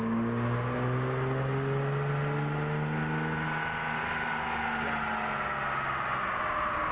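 Dodge Ram's turbocharged Cummins diesel engine making a full-load pull on a chassis dyno. The engine climbs steadily in pitch for about four seconds, then winds down as the throttle is let off, and a high turbo whistle rises and falls with it.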